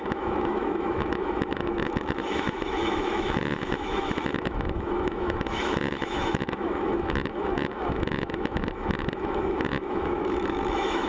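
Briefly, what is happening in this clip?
Steady wind buffeting on a bike-mounted camera's microphone, mixed with the rolling hum of road-bike tyres on asphalt, while riding at speed.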